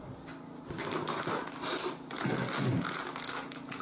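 Clear plastic packaging crinkling and rustling in the hands, with a quick run of small clicks and taps as a wax melt sampler is handled and unwrapped.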